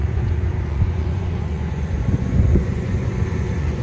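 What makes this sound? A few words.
convertible top motor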